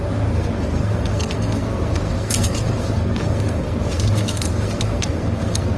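Light metallic clicks and ticks from a thin stainless-steel wire grate being handled and bent, coming in a few quick clusters, over a steady low hum.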